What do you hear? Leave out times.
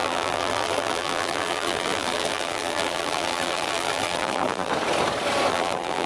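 Diesel-hauled passenger train pulling away, its running noise heard from an open carriage window.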